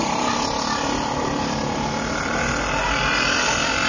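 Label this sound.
vehicle engine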